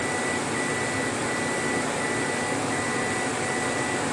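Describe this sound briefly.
Laser engraving machine at work.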